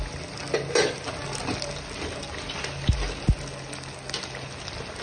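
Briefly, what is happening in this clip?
Breaded pork fillets deep-frying in a pan of hot oil, sizzling and crackling steadily with scattered sharp pops. A few short, dull low thumps are heard through it.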